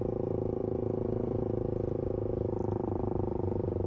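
Motorcycle engine running at a steady speed while being ridden: an even, unbroken drone with no gear changes or revving.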